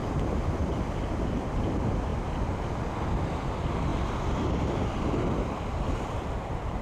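Gulf surf washing and breaking below, with wind buffeting the microphone in a steady low rumble.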